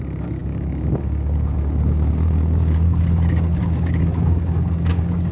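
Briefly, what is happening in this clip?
WWII-era military jeep's four-cylinder engine running on a dirt track, heard from aboard, with occasional knocks and rattles from the body over bumps.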